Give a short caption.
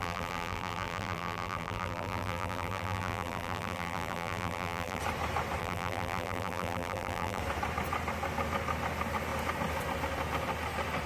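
Heavy earthmoving machinery at work: the diesel engines of a bulldozer and dump trucks running steadily.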